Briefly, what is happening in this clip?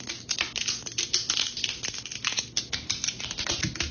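Thin resin 3D-print support structures snapping and being clipped off a printed model with scissors: a rapid, irregular run of small crisp clicks and snaps.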